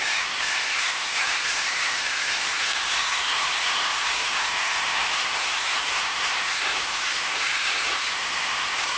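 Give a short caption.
Large audience applauding.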